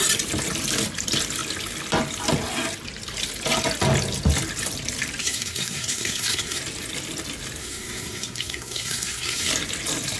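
Kitchen faucet running in a steady stream into a stainless-steel sink while green beans and a potato are washed by hand under it. A few sharp knocks stand out, the loudest about three and a half seconds in.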